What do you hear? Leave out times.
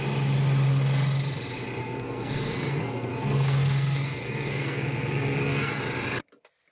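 Wood lathe spinning a thin-walled maple lamp shade while a gouge cuts the inside, a steady scraping of tool on wood over a low hum.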